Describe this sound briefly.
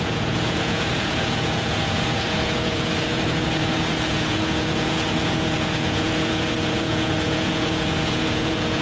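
JLSD1500 sawdust machine and its belt conveyors running: a loud, steady mechanical drone with a constant hum that does not change.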